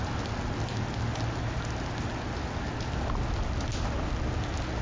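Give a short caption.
Steady thunderstorm rain pouring onto pavement, driveways and lawns, with a few sharp ticks scattered through it.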